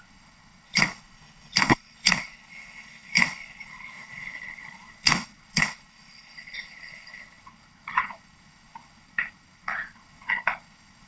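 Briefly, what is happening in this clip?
Computer mouse button clicking.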